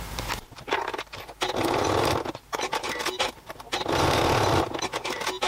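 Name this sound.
sewing machine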